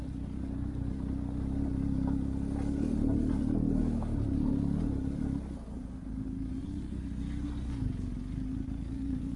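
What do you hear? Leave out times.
Motorcycle engine running steadily under way, heard muffled with little but its low tones.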